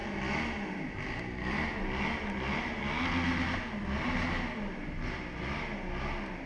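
KTM Duke motorcycle's single-cylinder engine revving up and down about once a second as the bike rolls off slowly.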